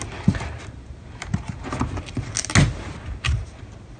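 Handling noise as a strip of thin plastic light tape is pressed and stuck into place by hand: scattered small clicks and soft rustles, with one sharper click a little under three seconds in.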